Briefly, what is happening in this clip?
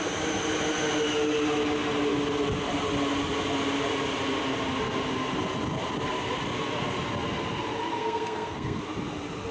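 Electric motor whine and wheel-on-rail noise from Melbourne HCMT electric metro trains.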